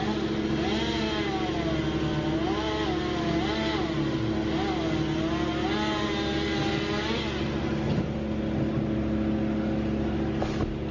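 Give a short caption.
Tree-removal machinery engine running steadily.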